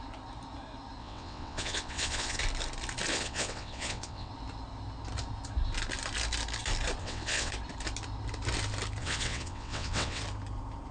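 Plastic wrappers of trading-card packs being torn open and crinkled by hand, in two spells of crackling: one about two seconds in, and a longer one from about the middle to near the end.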